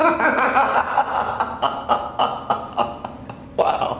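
A man laughing in a long run of short pulses, about three to four a second, with a louder burst near the end.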